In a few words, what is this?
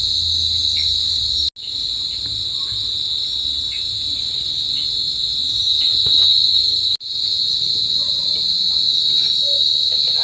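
cricket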